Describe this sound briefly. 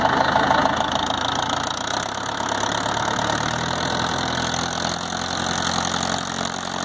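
Mahindra Yuvo 575 DI tractor's diesel engine running steadily at low revs.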